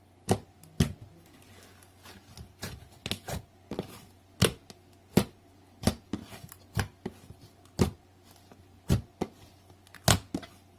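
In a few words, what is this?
slime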